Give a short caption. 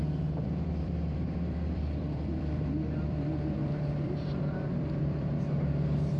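Car driving at steady speed, heard from inside the cabin: a steady low engine and road hum.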